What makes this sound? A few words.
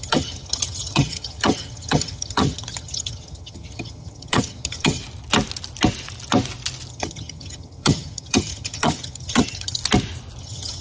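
hatchet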